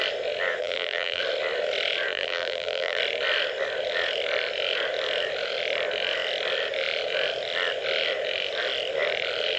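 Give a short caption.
A dense chorus of frogs calling after rain. A steady drone of many overlapping low croaks runs throughout, with a fast rattle of higher-pitched calls above it.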